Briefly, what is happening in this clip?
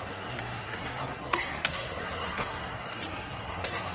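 Badminton rally in a large echoing hall: a string of sharp racket strikes on the shuttlecock, with a few short shoe squeaks on the court mat over a steady low hum.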